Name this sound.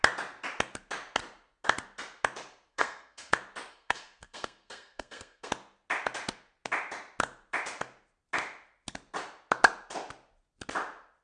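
clapping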